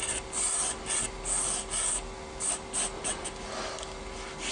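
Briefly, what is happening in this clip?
Mechanical pencil lead scratching across paper in a series of short, light strokes as guide lines are sketched.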